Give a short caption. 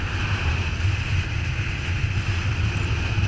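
Motorcycle cruising at a steady speed: a low engine drone under a loud, steady rush of wind on the microphone.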